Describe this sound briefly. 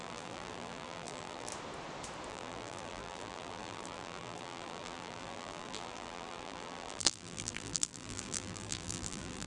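Steady rain shower hissing on woodland foliage.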